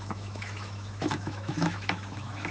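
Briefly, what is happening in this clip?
Water sloshing and dripping in a clear plastic storage tub holding a large clown knifefish, with small knocks and clicks over a steady low hum.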